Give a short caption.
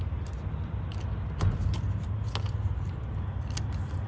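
Scattered sharp clicks and small scrapes of a utility knife blade prying plastic screw caps off a rubber-covered floor trim panel, over a steady low rumble.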